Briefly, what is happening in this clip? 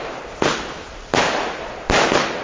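Two Weco Stormy Flash whirl-effect firework batteries firing together.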